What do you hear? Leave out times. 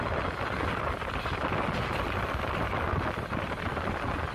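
Wind rushing in through the open window of a moving JNR 185 series train, buffeting the phone's microphone over the train's running noise.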